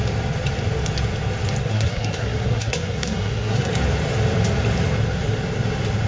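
Pot of instant ramen noodles simmering on an induction hob: a steady low rumble with a few faint, scattered light ticks.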